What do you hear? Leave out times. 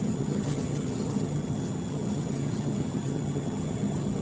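Steady low hum of room background noise with a faint held tone and no distinct events.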